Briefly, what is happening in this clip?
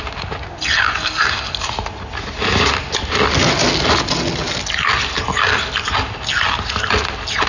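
Hard, powdery chunks of freezer frost being bitten and chewed.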